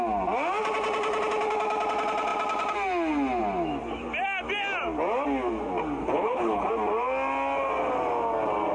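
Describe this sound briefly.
Motorcycle engine being revved hard again and again.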